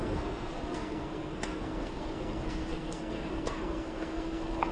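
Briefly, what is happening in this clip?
Electric bike motor whining steadily in pedal-assist level 3 as the bike picks up speed.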